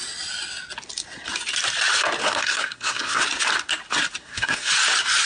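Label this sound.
paper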